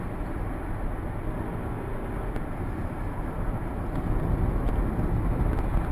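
Steady low rumble of a car driving, engine and road noise heard from inside the cabin through a dashcam microphone.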